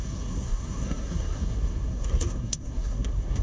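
Vehicle driving, heard from inside the cab: a steady low rumble, with a couple of sharp clicks or rattles.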